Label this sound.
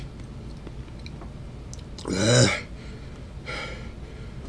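human voice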